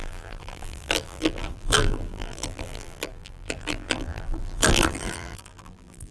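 Lug nuts being loosened with a lug wrench on a steel wheel: scattered metallic clicks and knocks of the wrench on the nuts, with two louder clanks about one and a half and four and a half seconds in.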